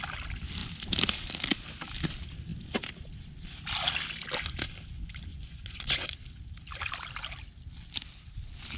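Hands groping and sloshing through shallow muddy water and mud, feeling for a catfish, in a series of irregular splashy bursts with small wet clicks, over a steady low rumble.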